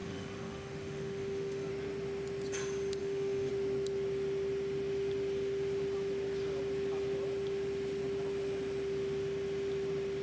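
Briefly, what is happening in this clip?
Small electric motor of a model tower crane running with a steady, even-pitched whine over a low hum, as the crane turns.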